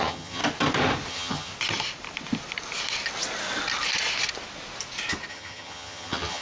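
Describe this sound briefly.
Handling noise from a camera being picked up and moved about.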